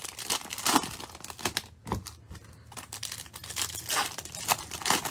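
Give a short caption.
Foil wrappers of 2020 Bowman Chrome trading-card packs crinkling and tearing as they are ripped open and handled, in a run of irregular crackles.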